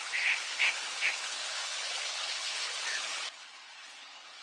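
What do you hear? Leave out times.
Duck quacking in a quick run of about eight short calls, over the steady hiss of a pond fountain.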